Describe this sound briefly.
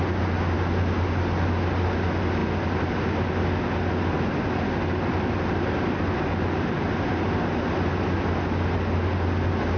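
Steady drone of a truck's engine and road noise heard from inside the cab while cruising at highway speed, with a strong low hum underneath.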